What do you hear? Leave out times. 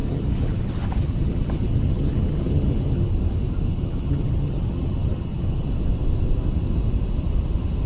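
A steady, high insect drone, typical of a summer cicada chorus, with a low rumble underneath.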